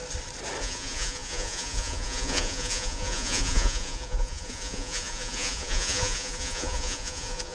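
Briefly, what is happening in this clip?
Mountain bike tyres rolling over dry fallen leaves on a dirt trail: a continuous crunching rustle.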